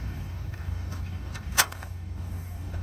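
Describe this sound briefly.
Daihatsu Mira Gino's bonnet being opened: a few knocks and clicks from the latch and the lifted hood.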